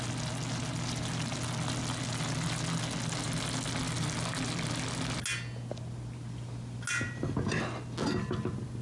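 Thick adobo sauce simmering in a stainless steel pot, a steady bubbling hiss over a low hum, which stops abruptly with a click about five and a half seconds in. Then a few sharp metallic clinks as the pot's stainless steel lid is handled.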